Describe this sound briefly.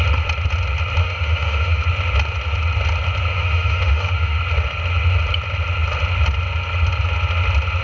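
Dragster engine running steadily at low speed while the car rolls along, heard from a camera mounted on the car. The sound stays loud and even, with no revving.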